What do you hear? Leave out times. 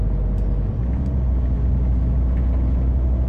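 Inside a Scania CN230UB single-deck bus under way: the engine drones low and strong, swelling and easing as the bus pulls.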